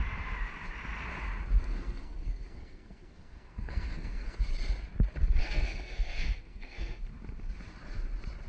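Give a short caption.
A snowboard riding over moguls, its base and edges hissing and scraping through chopped-up snow, with wind buffeting the microphone. Several sharp thumps come as the board hits the bumps.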